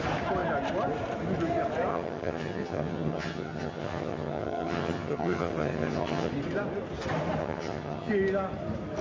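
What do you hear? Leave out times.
Hall chatter from many people, with sharp clacks of the ball and rod figures on a table-football table throughout.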